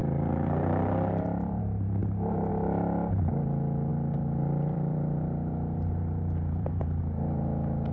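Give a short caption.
Yamaha MT-07's parallel-twin engine, with the dB killer removed from its exhaust, running under way. It holds steady for long stretches and revs up several times, with sharp breaks and drops in pitch between, as at gear changes.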